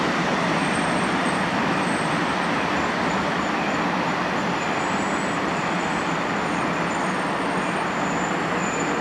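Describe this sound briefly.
A 500 Series Shinkansen train rolling slowly into a station, a steady rumble of wheels and running gear that eases off gradually as it slows.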